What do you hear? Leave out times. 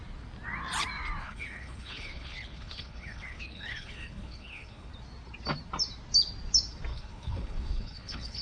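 Several songbirds chirping and singing over a steady low rumble, with a couple of sharp clicks.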